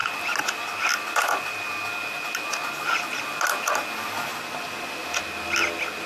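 Chuck key working in a three-jaw lathe chuck as it is tightened onto an aluminium plug: scattered metallic clicks and knocks, several in quick clusters, the loudest about three and a half seconds in.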